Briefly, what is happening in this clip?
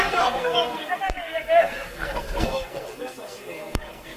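Men's voices talking and calling out across a football pitch during a stoppage in play.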